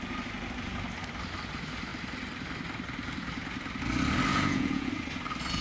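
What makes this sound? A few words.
forklift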